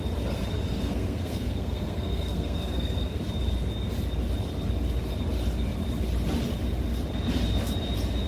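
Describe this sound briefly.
Container freight train reversing slowly: a steady low rumble of the wagons rolling.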